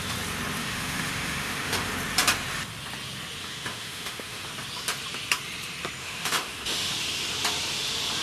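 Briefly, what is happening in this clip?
Puri deep-frying in hot oil in an iron kadai.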